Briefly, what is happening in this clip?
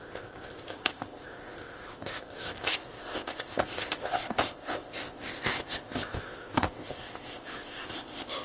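Black plastic sheeting crinkling and rustling as it is pulled taut and folded down over a roof edge.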